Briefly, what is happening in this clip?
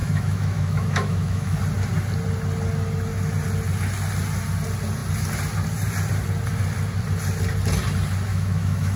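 Hitachi ZX210F amphibious excavator's diesel engine running steadily as the long arm works the bucket in river water, with a few sharp knocks scattered through.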